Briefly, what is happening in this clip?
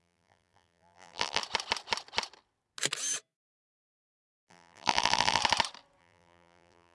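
Airsoft guns firing.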